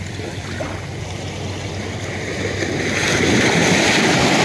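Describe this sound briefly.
Small, gentle waves washing onto the beach. The wash swells and fades in four slow surges.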